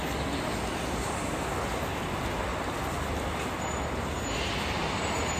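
City street traffic: a steady rumble of passing vehicles.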